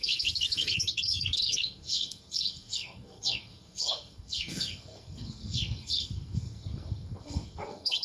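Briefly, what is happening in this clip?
Caged goldfinch hybrid (mule) singing in bursts of fast, high twittering notes and rapid trills.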